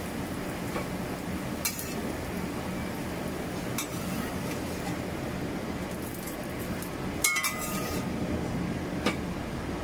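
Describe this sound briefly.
A metal spatula clinks against a wok several times while corn fritters are scooped out of the frying oil. The clinks come over a steady background noise.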